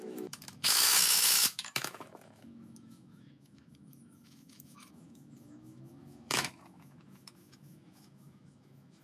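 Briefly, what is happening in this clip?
Tools and metal parts being handled: scattered clinks and knocks.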